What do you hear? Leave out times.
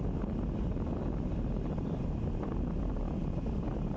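Motor scooter on the move: a steady engine hum.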